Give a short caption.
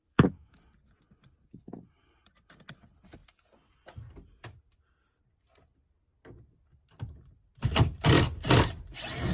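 Plastic door trim panel on a Chevy truck door being worked loose and handled with hand tools: scattered clicks and knocks.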